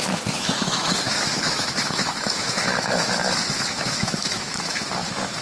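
Hooves of several horses trotting and cantering on grass: a scatter of soft, irregular hoofbeats.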